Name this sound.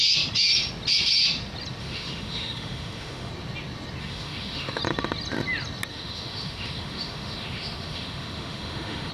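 francolin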